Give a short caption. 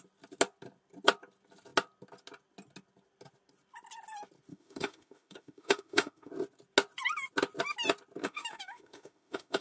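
A few light handling clicks.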